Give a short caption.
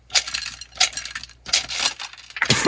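Handling noise from small objects being moved about on a workbench.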